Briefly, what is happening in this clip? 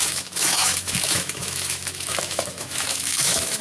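A cardboard shipping box being unpacked: a box cutter slitting the packing tape, cardboard flaps pulled open, and packing material crinkling and rustling as boxed items are lifted out, with scattered knocks as things are set down on a table.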